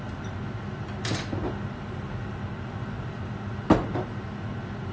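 Kitchen handling noises over a steady low hum: a short scraping clatter about a second in, then a sharp knock just before four seconds in, the loudest sound, followed by a smaller knock.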